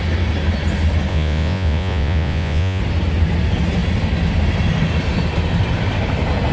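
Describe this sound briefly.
Canadian Pacific freight train's cars, steel coil cars and covered hoppers, rolling past at close range: a steady rumble of steel wheels on rail with clickety-clack over the rail joints.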